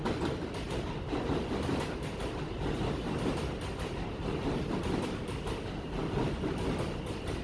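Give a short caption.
New York City R160 subway train running past the platform, its wheels clacking rapidly over the rail joints.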